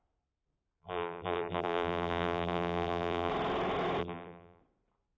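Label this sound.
impact wrench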